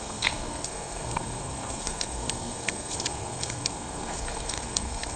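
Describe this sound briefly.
Irregular light ticking and pattering over a steady low rumble of outdoor background noise.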